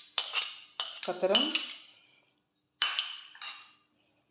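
A spoon clinking and scraping against bowls, several sharp clinks spread over a few seconds, as a wet chopped ginger, garlic and green chilli mix is spooned out.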